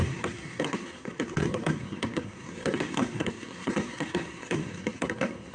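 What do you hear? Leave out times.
Fireworks display: aerial shells bursting in a steady, rapid run of sharp bangs mixed with dense crackling.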